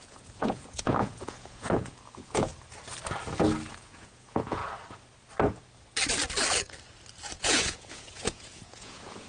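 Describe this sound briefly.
Footsteps on dry leaves and gravel while old wooden deck boards are pulled up, carried and dropped onto a stack. There are irregular sharp wooden knocks and clatters, and a couple of longer scraping swishes.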